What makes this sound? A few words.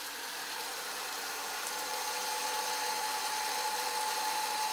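water pump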